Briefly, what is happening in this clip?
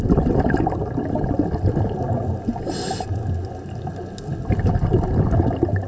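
Scuba diver's regulator breathing heard underwater.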